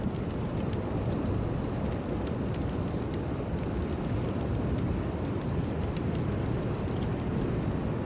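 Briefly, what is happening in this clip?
Steady rushing noise bed of a meditation sound track, weighted to the low range, with faint scattered crackling ticks on top, like a rain soundscape.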